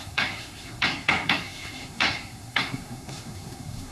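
Chalk writing on a blackboard: a string of short, sharp, irregularly spaced taps and scratching strokes as letters and symbols are written.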